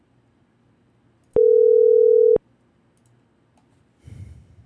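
Telephone ringback tone heard over the line: the called number ringing once, a steady tone about a second long in the middle of a three-second pause. A brief faint rustle follows near the end.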